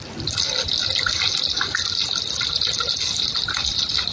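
Thick peanut sauce simmering in a pot, with many small bubbles popping irregularly over a steady soft hiss; the oil has risen to the surface, as it does when mafé is nearly done.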